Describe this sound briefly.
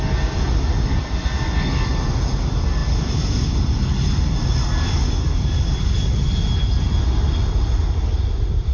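Airbus A330-300's twin Pratt & Whitney PW4000 jet engines running loud and steady as the airliner rolls along the runway: a deep rumble with hiss and a faint whine above it.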